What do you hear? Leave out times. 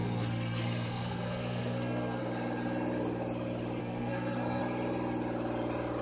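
Car driving along at speed, its engine running with a steady low drone, with tyre and wind noise rushing past the microphone held outside the car.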